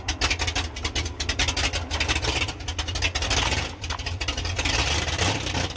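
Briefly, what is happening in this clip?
Mega truck's engine running hard under load, heard close up from under the truck.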